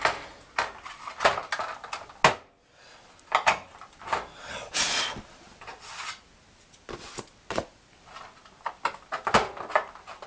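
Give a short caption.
Thin sheet-metal reflector panel being pressed and slid into a fluorescent light fixture: irregular light metal knocks and clicks.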